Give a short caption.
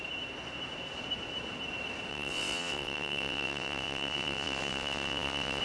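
English Electric Class 40 diesel locomotive running and passing close by, its engine rumble carrying the steady high turbocharger whistle these locomotives are known for.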